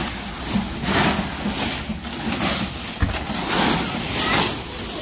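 A leaf rake scraping and dragging dry fallen leaves across the ground in repeated strokes, about one a second.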